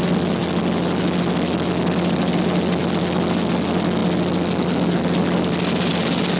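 An engine running steadily and loudly at constant speed, with an unchanging low hum and a fast, even flutter over a noisy rush.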